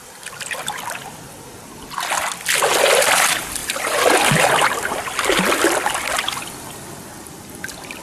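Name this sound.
water splashing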